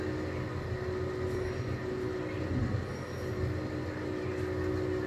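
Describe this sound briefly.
Steady low mechanical rumble with a constant hum, unchanging throughout.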